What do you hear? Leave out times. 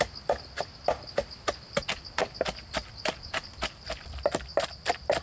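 Wooden pestle pounding chillies, shallots and salt into a paste in a wooden mortar.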